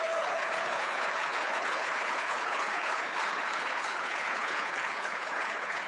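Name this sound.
applause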